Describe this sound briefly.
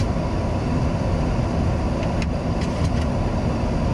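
Boeing 737-800 flight-deck noise in flight: a steady rush of air with an even hum underneath, and a few faint clicks scattered through it.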